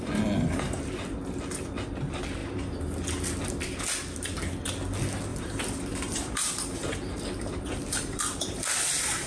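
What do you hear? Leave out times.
Eating sounds at a meal: scattered light clicks of dishes and utensils.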